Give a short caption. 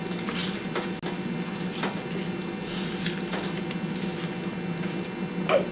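A person eating pie messily with bare hands and mouth.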